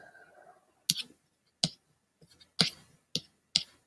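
About five sharp, separate clicks at uneven intervals, typical of a computer mouse being clicked.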